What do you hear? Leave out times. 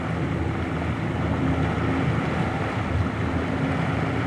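Motorboat engine running steadily at slow speed, a low hum under the wash of water and wind.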